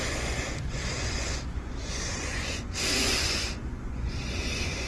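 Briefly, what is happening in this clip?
Ceiling fan running: a soft hiss of moving air that swells and fades unevenly, over a low steady hum.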